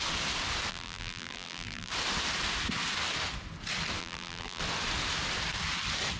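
Dry chickpea plants rustling and crackling as they are pitched and tossed with wooden forks. The noise comes in three long surges, each a second or two, with a few sharp clicks among them.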